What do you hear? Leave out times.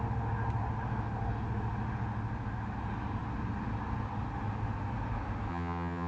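Steady road-traffic rumble from a nearby freeway, heard from inside a parked car.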